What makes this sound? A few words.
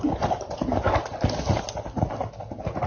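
horse hooves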